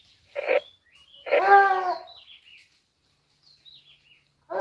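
Hunting dogs barking four times, the third bark long and drawn out, while working the scrub after a wild boar; faint bird chirps in the pauses.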